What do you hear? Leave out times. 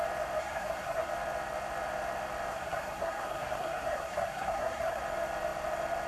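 Lathe converted to CNC running as it turns a white plastic workpiece.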